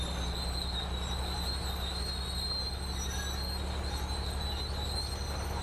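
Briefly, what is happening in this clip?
Bulldozer's diesel engine running steadily under a constant high squeal from its steel tracks.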